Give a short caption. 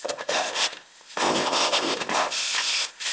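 Metal parts of a Beckett oil burner's nozzle line and electrode assembly scraping, rubbing and clattering in a metal pan as they are cleaned.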